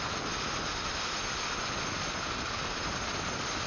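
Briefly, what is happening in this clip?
Electric angle grinder cutting into a wall.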